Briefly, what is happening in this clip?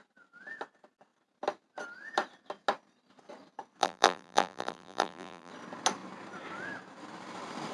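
A metal spoon stirring flour and glue in a glass bowl, with sharp irregular clinks of the spoon against the glass.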